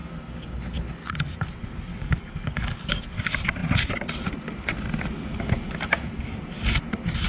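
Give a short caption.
Irregular clicks, taps and short scrapes of small parts being handled on an ATV handlebar while a thumb-throttle housing is fitted, over a low steady rumble.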